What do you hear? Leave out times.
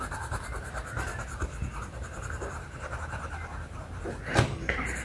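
Coloured pencil shading on sketchbook paper: faint, rapid scratchy strokes.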